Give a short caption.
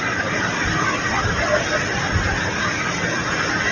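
Steady, even hiss of room background noise, with no distinct knocks or voices.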